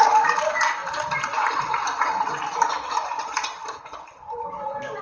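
Several voices shouting and laughing, loudest at the start and fading over a few seconds, with a few short sharp sounds near the end.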